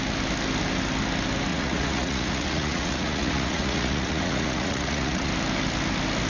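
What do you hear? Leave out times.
Fire apparatus engine running steadily, an unbroken drone with a constant low hum.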